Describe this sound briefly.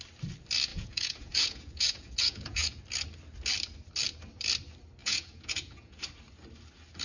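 Hand ratchet wrench tightening a bolt on the rear differential cover.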